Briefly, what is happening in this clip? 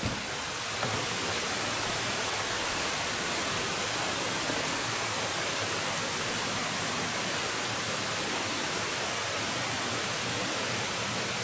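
Steady rushing noise like running water.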